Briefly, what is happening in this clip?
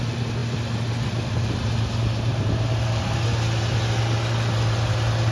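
Wacker Neuson ride-on power trowel running steadily as its spinning blades float a fresh concrete slab.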